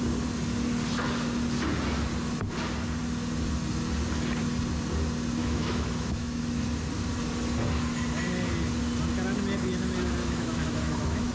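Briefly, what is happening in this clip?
Steady hum and drone of factory machinery in a plastic bucket plant, with scattered clicks and knocks of plastic parts being handled on a work table.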